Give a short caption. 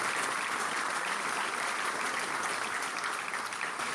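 An audience applauding, a dense and steady clapping that keeps up without a break.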